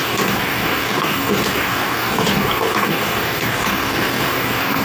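Light, irregular clicks and taps of stiff copper house wires being pushed and bent into a plastic electrical outlet box by hand.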